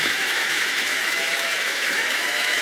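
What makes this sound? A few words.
applause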